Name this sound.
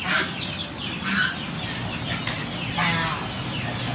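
chickens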